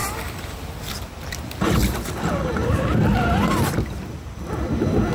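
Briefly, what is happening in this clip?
RC rock crawler's electric motor and gears whining, rising and falling with the throttle, as it drives through shallow stream water. Its tyres splash.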